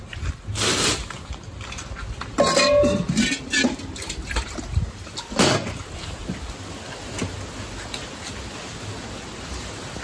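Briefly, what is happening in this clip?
Scattered knocks and clatters of cooking work.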